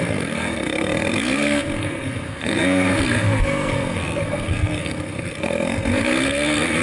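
Motocross dirt bike engine heard up close from a helmet-mounted camera, its revs climbing and dropping several times as the rider opens the throttle and rolls off through the corners. Low wind buffeting runs underneath.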